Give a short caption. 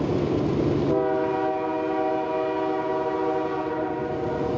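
Nathan K3L air horn on a CN GE C44-9W diesel locomotive sounding the grade-crossing signal, long, long, short, long, over the steady rumble of the approaching train. Each blast is a chord of several steady tones.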